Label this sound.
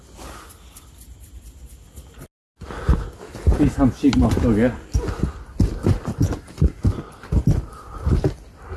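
footsteps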